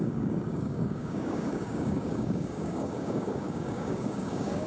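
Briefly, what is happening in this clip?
Small gas-turbine engine of a radio-controlled model jet running as the jet taxis: a steady rushing roar with a thin high whine on top.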